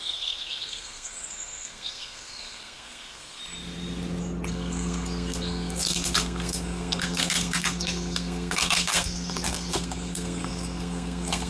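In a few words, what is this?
birds, plastic packaging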